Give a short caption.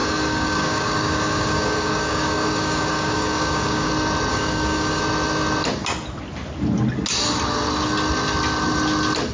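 Coolant gurgling in a bus coolant tank as it is circulated through the cooling and heating system, with a steady pump hum under it; the freshly refilled system still holds air being bled out.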